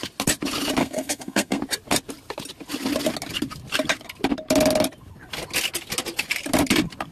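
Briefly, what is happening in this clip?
Metal ladle scraping and clanking against the inside of an aluminium pressure cooker while stirring.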